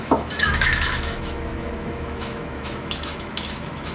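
Handling noise from spray-painting: a sharp metallic clatter with a falling ring in the first second, then short crisp rustles and scrapes as a paper mask is laid across the painting. A steady low hum runs underneath.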